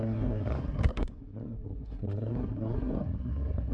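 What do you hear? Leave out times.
Motorbike engine running on a rough dirt trail, its pitch rising and falling as the throttle is worked, with clattering and scraping from the bike over the bumpy ground.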